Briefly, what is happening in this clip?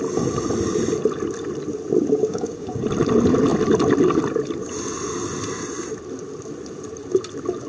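Underwater sound of a scuba dive.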